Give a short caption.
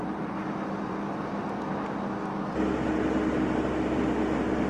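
Highway traffic noise: a steady rush of passing vehicles.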